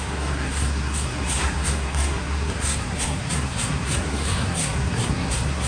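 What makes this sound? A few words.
paintbrush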